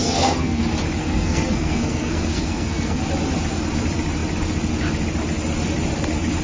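Steady low drone of a river passenger launch's engine running under way, heard on board.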